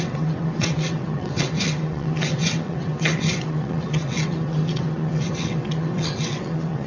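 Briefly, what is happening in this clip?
Kitchen food preparation.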